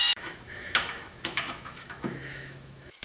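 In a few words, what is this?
hydraulic press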